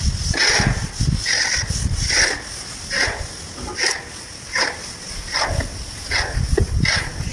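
Hand float scraping over wet cement plaster on a wall in a steady rhythm of short rubbing strokes, a little over one a second.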